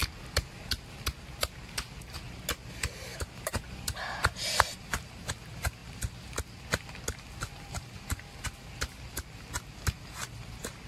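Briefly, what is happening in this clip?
Pestle pounding red chilies in a coconut-shell mortar.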